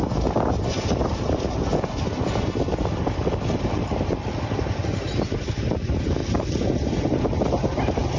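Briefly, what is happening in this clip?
A vehicle on the move: loud, steady engine and road noise.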